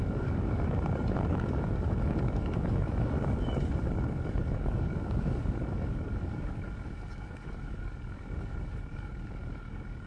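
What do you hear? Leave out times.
Wind rushing over the microphone mixed with the Honda CB1000R's inline-four engine while riding along.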